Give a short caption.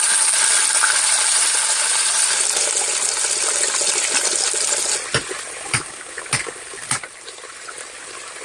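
Running water of a small forest stream, a steady rush.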